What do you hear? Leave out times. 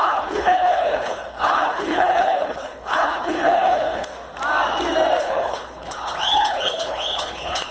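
Concert crowd cheering and shouting to greet a newly introduced drummer.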